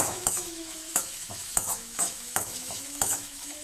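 Perforated steel spoon scraping and knocking against a metal kadai as sliced onions, green chillies and curry leaves are stirred in hot oil, about two knocks a second over a faint sizzle.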